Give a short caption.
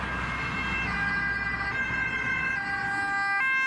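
Ambulance two-tone siren.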